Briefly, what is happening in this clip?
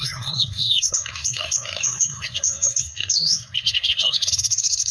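Jongkangan songbirds, a wild one beside a cage and the caged one, chirping and trilling in quick, high-pitched runs of notes with hardly a pause.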